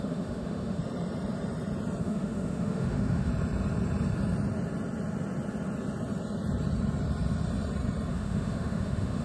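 Homemade venturi propane forge burner of black iron pipe, lit and burning with a loud, steady rushing noise of gas and flame. It cuts off suddenly at the very end as the gas is shut off.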